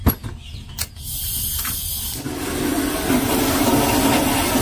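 Handheld butane torch on a gas canister: two sharp clicks, then gas starts hissing about a second in, and from about two and a half seconds the lit flame burns with a loud, steady rushing hiss.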